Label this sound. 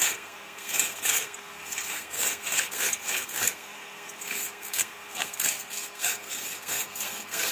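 hand saw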